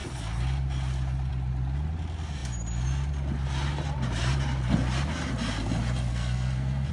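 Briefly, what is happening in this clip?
Rock buggy engine running at low revs.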